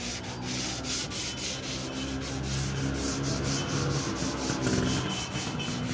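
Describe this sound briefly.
Sandpaper held in the hand, dry-sanding cured body filler on a car body panel in quick, regular back-and-forth strokes.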